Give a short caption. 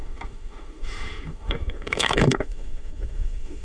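Water sloshing and gurgling against a waterproof camera as it dips in and out of the sea, with irregular splashes and a low underwater rumble.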